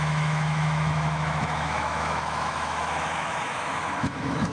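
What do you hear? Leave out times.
JR Hokkaido KiHa 40 diesel railcar pulling away.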